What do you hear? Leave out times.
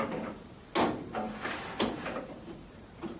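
Light metallic clicks and taps as a small E-clip is worked onto the pin of a throttle cable clevis, about eight in an uneven run.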